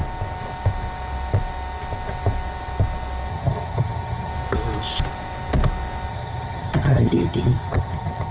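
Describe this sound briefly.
Computer mouse clicks and keyboard keystrokes.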